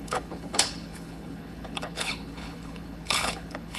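A few faint clicks and light knocks as a plastic transmission filter is pressed and seated onto an automatic transmission's valve body by gloved hands, over a low steady hum.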